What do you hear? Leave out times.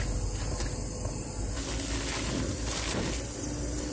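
Footsteps on a dirt path, faint ticks at an even pace over a low outdoor rumble.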